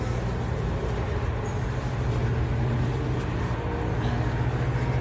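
Loud, steady low rumble of a motor running, with a faint regular pulsing toward the end.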